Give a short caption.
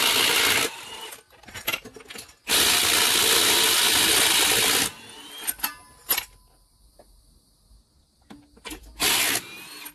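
Cordless impact wrench hammering lug nuts loose on a motorhome's rear wheel.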